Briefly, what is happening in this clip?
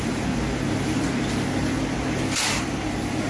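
Steady low drone of commercial kitchen equipment in a fast-food kitchen.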